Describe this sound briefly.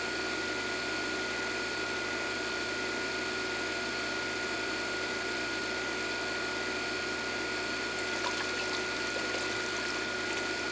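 Small electric motor of a toy borewell drilling rig running steadily with a high whine as it spins its auger into sand.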